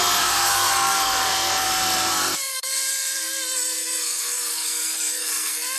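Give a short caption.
Angle grinder grinding the rough edges and sprues off a sand-cast aluminium bronze plaque, its motor whine wavering and dipping as the disc bites into the metal.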